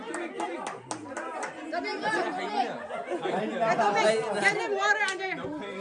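Several people talking over one another in lively group chatter.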